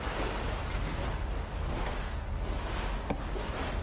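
Steady rushing noise of wind on the microphone with a deep low rumble, and a single sharp click a little past three seconds in.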